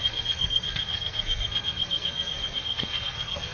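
A high-pitched chirp pulsing rapidly and evenly, about eight pulses a second, with a few faint clicks.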